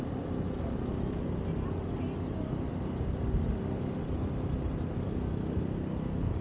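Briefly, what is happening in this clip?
Steady low rumble of a car driving.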